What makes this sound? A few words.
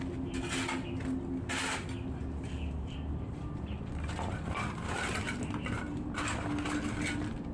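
concrete rubble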